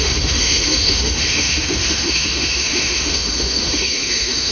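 Freight cars of a slow mixed freight train rolling past: a steady rumble of steel wheels on the rails with a thin, high wheel squeal over it.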